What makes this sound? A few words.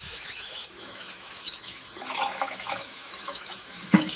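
water tap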